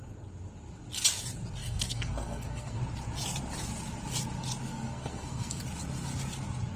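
Footsteps and handling noises on wet soil among plants: a sharp scuff about a second in, then several short scrapes and rustles, over a low steady hum.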